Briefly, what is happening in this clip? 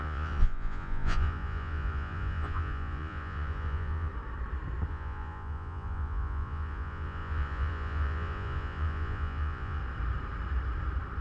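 Airflow buffeting a paraglider-mounted camera's microphone in flight: a steady low rumble with a hissing rush.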